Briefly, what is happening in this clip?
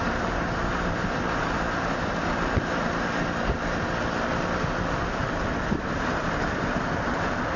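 Steady engine and road noise heard from inside a car following a small Pannonia motorcycle.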